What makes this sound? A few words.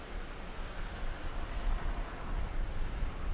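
jet engine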